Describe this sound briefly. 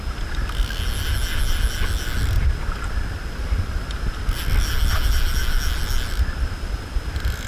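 Wind rumbling on the microphone over small waves lapping in shallow salt water.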